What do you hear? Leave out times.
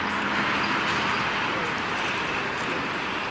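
Steady background hiss with no distinct events.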